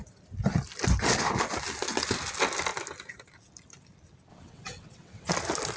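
A sharp knock followed by a couple of seconds of rustling and scraping, then quiet, then another short burst of rustling near the end: handling noise among the catch on the boat's floor.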